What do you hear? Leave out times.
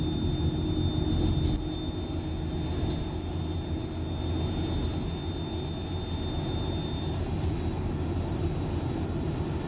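Steady engine and road noise heard from inside a moving bus's cabin.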